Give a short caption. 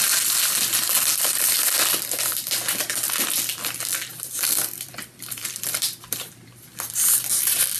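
Plastic snack bag crinkling as it is crumpled and folded over at the top by hand.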